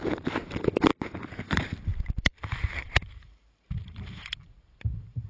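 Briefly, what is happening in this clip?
Close handling noise on the camera's microphone: dense crackling, scraping and clicking as the camera is picked up and rubbed about.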